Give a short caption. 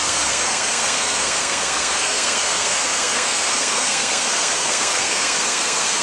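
Aquarium water and aeration: a steady rushing, bubbling hiss of water and air bubbles in the tank, unchanging throughout.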